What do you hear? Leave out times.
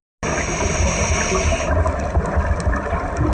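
Underwater sound through a GoPro's waterproof housing.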